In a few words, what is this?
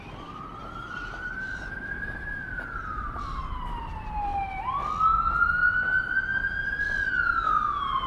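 siren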